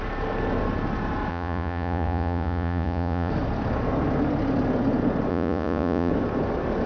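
Compact tractor engine running as the tractor drives over snow, with wind buffeting the microphone.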